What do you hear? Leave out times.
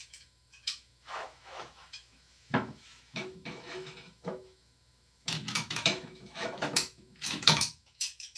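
Knocks, clinks and scrapes of hard plastic and metal as the plastic locking ring and fill-valve parts under a toilet tank are worked loose with the hands and a small wrench.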